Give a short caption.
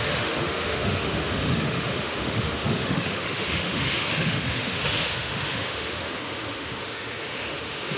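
Rough surf breaking and washing over a rock seawall, with wind buffeting the microphone.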